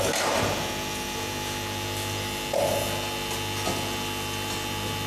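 Steady electrical mains hum carried through the church sound system, with a brief knock about two and a half seconds in.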